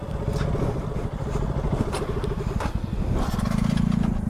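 Motorcycle engine running at low revs on a rough, rocky dirt trail, with frequent short knocks and rattles from stones and the bike jolting. About three and a half seconds in, a louder, deeper engine note comes in for about a second.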